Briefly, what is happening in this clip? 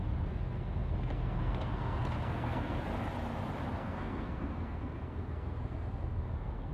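Steady low engine rumble.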